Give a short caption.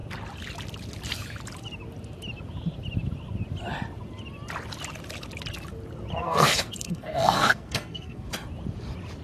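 Water trickling and splashing as a wet rope is hauled in hand over hand from shallow water, with small high chirps repeating in the background.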